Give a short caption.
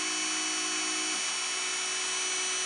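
Homemade CNC machine milling a Lego 2x2 brick.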